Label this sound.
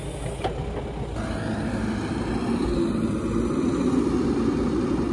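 backhoe loader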